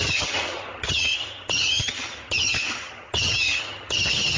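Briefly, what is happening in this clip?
Ground firework cake firing a rapid stream of whistling shots: a dense, continuous high shriek with crackle.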